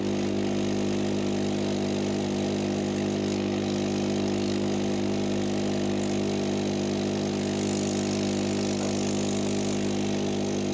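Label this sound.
motor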